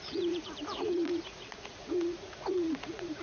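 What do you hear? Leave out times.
Male sharp-tailed grouse cooing in courtship display.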